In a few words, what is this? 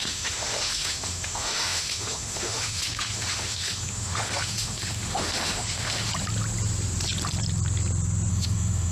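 wading footsteps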